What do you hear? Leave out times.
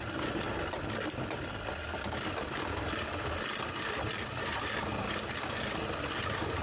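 Motor of a Beyblade Burst Surge Motor Strike stadium turning the center spinning disc with a steady, really loud whine. Two Beyblades rattle and click against each other and the plastic stadium as they spin.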